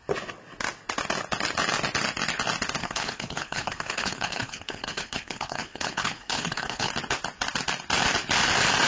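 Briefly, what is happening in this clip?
Ground fountain fireworks spraying sparks with a steady hiss and dense crackling.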